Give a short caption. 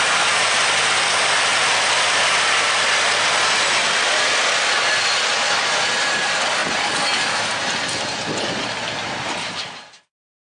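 John Deere 9410R four-wheel-drive tractor pulling a field cultivator through dry soil: the diesel runs steadily under load over a continuous hiss of tines working the ground.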